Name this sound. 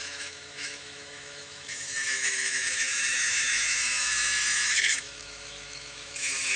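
power drill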